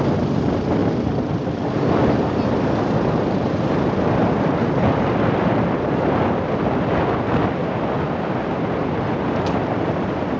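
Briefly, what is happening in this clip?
Motorcycle in motion: steady wind rushing over the microphone, with the bike's engine running underneath.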